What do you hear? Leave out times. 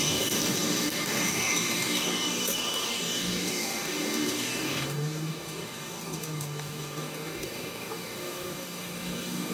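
DCC-controlled model trains running on track.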